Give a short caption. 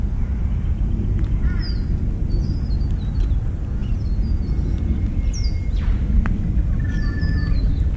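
Many short bird calls and chirps from several birds, scattered all through, over a steady low background rumble.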